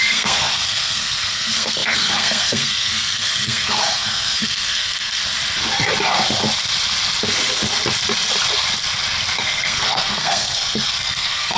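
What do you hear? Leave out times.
Chicken pieces and spices sizzling in a metal kadai, stirred with a wooden spatula that scrapes and knocks against the pan.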